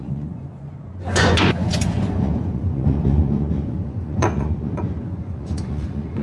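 Room handling sounds: a brief clatter about one and a half seconds in, then a few sharp single knocks and clinks, like a door and crockery being handled.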